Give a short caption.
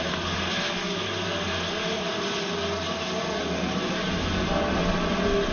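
GWR Hall class steam locomotive No. 4930 standing with a steady hiss of steam.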